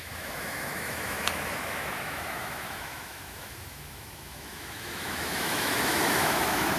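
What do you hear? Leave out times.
Small waves on a calm sea breaking and washing up a sand beach.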